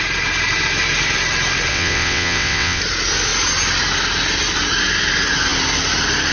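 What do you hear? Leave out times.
Concrete pump truck engine running steadily while concrete is pumped through the hose.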